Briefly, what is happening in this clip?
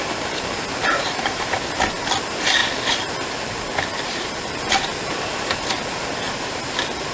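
Light, irregular taps and clicks of craft work on a desk: a foam ink applicator dabbed on card and an ink pad and paper pieces being handled, over a faint steady hiss.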